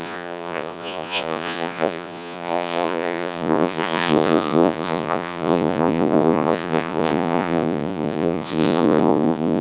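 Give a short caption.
Indistinct voices of people aboard a small open fishing boat, with wind buffeting the microphone.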